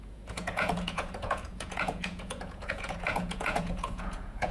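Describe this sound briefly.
Typing a short sentence on a computer keyboard: a couple of lone key clicks.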